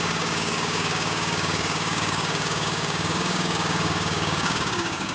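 Skid steer's small Loncin engine running steadily under load while driving a chain trencher attachment, the trencher's digging chain spinning in the air. Near the end the engine note drops and the sound begins to die away.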